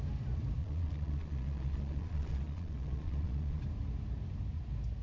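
Kei van driving along a wet road: steady low engine and road noise heard from inside the vehicle.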